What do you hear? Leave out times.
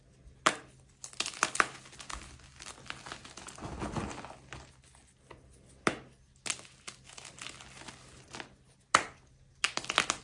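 Dyed gym chalk blocks being crushed and crumbled, giving irregular sharp crunches and crackles, with a few duller, deeper crunches now and then.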